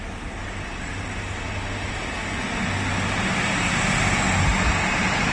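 East Midlands Railway Regional diesel multiple unit pulling away and running close past, its underfloor diesel engines giving a low hum that grows louder with a rushing rail noise as the carriages come alongside about halfway through. A few low knocks come from the wheels near the end.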